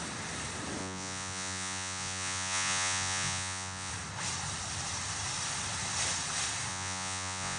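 Steady hiss of noise that swells briefly several times and cuts off abruptly near the end.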